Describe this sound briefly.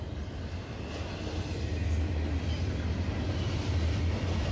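Approaching diesel freight locomotives, their low rumble growing steadily louder.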